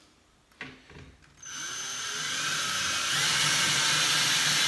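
Cordless drill driving a screw through a metal towel-bar bracket into a wooden board, its motor starting suddenly about one and a half seconds in and running steadily.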